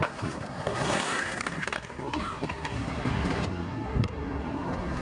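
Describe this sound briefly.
Skateboard wheels rolling over stone tiles, with repeated sharp clacks and knocks of the deck and trucks hitting the ledge and ground.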